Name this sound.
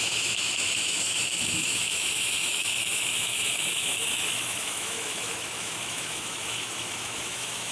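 rain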